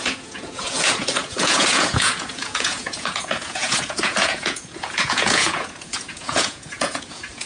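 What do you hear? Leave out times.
Wrapping paper and packaging being handled: irregular rustling and crinkling with many short sharp crackles as paper is torn and bags are opened.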